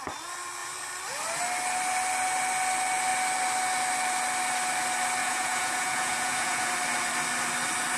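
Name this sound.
cordless drill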